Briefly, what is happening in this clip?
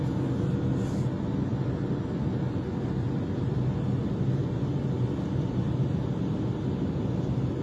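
Victory Sweepers Mark III street sweeper running as it sweeps, heard from inside the cab.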